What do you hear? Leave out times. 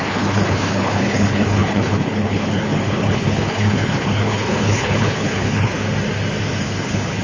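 Diesel passenger train running alongside the platform: a steady low engine hum.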